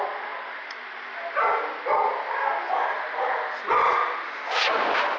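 Dogs barking in a shelter kennel room, the barks overlapping almost without a break, with louder bursts about one and a half, three and a half and four and a half seconds in.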